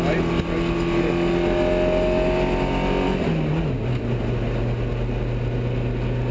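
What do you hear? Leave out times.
Volvo 244 GLT rally car's engine heard from inside the cabin, pulling away from a stage start and accelerating hard.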